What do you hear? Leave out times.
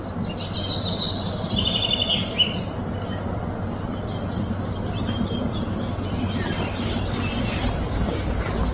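Songbirds chirping and calling around an outdoor gorilla enclosure, over a steady low hum.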